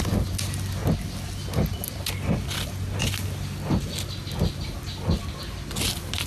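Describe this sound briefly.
Burning bamboo and glowing charcoal in a pit furnace crackling, with irregular sharp pops.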